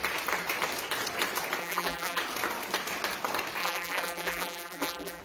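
A small congregation applauding with many hands clapping together, dying away near the end.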